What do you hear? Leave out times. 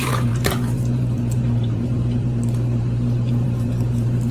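A steady low hum, with soft chewing and small clicks as a sandwich is eaten.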